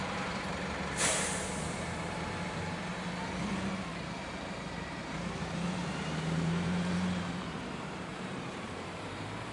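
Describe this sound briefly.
Buses and traffic running along a town street, with a bus engine pulling away in rising and falling tones.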